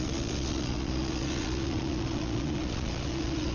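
Steady mechanical drone with a constant hum.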